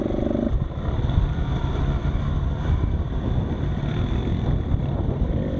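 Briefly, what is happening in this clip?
Engine of an off-road vehicle, heard close from a rider-mounted camera, running continuously under load, its pitch rising and falling with throttle and gear changes. Wind and trail noise lie underneath.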